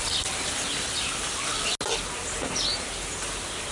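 Metal ladle knocking and scraping against a metal wok while stir-frying shrimp and squid: a few scattered clinks, one near the start and a couple about halfway through, over a faint steady background.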